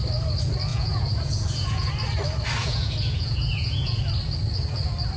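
Insects chirring steadily in one high, even trill over a low rumble, with faint short chirps and a brief burst of noise about two and a half seconds in.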